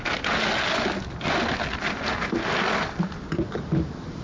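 Hands digging through ice cubes and packed items in a plastic cooler: crunching and shuffling in three bursts, then a couple of sharp knocks near the end as a bottle is lifted out.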